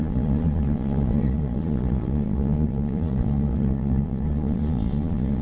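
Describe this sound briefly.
Steady low rumble of a Shinkansen bullet train running at speed, heard inside the passenger cabin.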